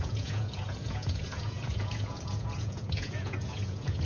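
Hot tap water running and splashing off a black air fryer part held under the stream, pouring into the soapy air fryer basket below. The rinse runs steadily throughout.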